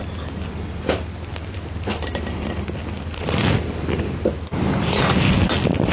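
Steel scriber scratching faintly across a layout-blued aluminium bar, then a few sharp clicks and taps from about five seconds in as a steel rule and tools are set down on the granite surface plate.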